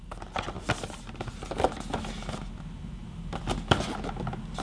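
Small cardboard box and packaging being handled, making an irregular run of crackles, taps and rustles.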